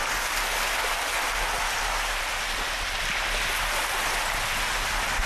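Steady wash of small waves on a shell and pebble beach.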